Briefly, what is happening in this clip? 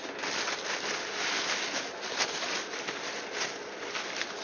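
Thin plastic carrier bag crinkling and rustling as it is handled and pulled away from the drill.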